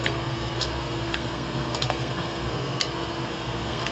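Chewing a mouthful of burrito close to the microphone: a handful of wet smacks and clicks at irregular moments, over a steady low hum.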